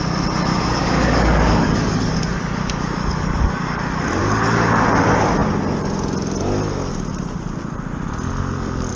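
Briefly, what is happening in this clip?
Small two-stroke moped engines running at idle, revved several times so the pitch rises and falls.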